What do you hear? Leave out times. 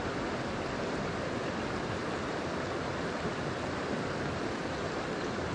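Steady rush of shallow creek water running over rocks.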